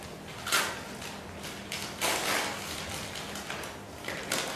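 Gift wrapping rustling and crinkling in short bursts as a present is unwrapped by hand, three or four times, the longest about two seconds in, over a faint steady electrical hum.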